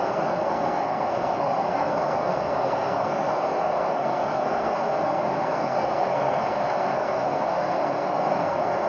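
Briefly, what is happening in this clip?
Propane torch burner firing a small 5-inch crucible furnace, a steady, loud rushing noise that keeps the sterling silver melt at heat for pouring.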